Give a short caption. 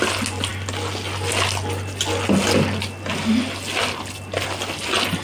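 A hand squishing and kneading a damp mix of grated carrot, cabbage and flour in a steel bowl: irregular wet squelches and scrapes.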